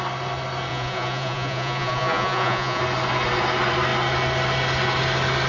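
Electric motor of a tilting RV bed running steadily while the wall switch is held, a low, even hum that grows slightly louder as the bed moves.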